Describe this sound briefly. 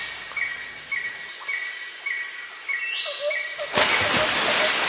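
Small birds chirping in short repeated notes and quick rising and falling calls.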